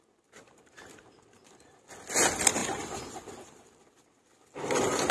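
Dogs eating food taken from a hand close to the microphone: two bouts of noisy chewing, snapping and mouth sounds mixed with rustling, the first about two seconds in and a louder one from about four and a half seconds in.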